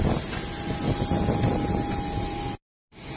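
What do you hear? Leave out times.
Jet aircraft noise.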